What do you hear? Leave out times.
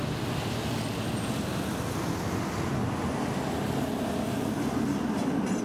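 PCC streetcars running on street rails: a steady rumble of wheels and motors that swells as a car passes close, with faint ticking from the rails.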